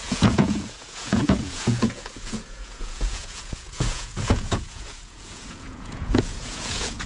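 Plastic garbage bag rustling and crinkling as it is lifted and carried, with scattered knocks and clicks of handling; about four seconds in, a sharp click or two as a van's cab door handle is pulled and the door swung open.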